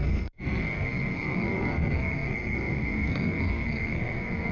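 Insects trilling: one steady, unbroken high trill, with a fainter, higher chirp pulsing about three times a second over it until near the end. The sound cuts out completely for an instant about half a second in.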